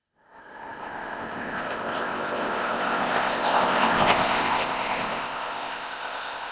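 A van driving slowly past over gravel, its noise fading in, at its loudest about three and a half seconds in, then easing off to a steady background.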